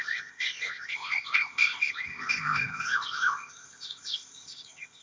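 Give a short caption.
Small birds chirping: short high chirps repeat throughout.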